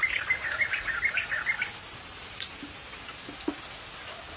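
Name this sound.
bird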